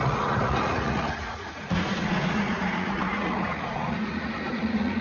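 Bachmann 00 gauge Class 47 model diesel locomotive running on DC: a steady motor hum with wheel and track noise over it. There is a sharp click about one and a half seconds in.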